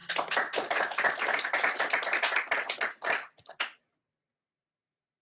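Applause: many hands clapping for about four seconds, thinning to a few last claps before it stops.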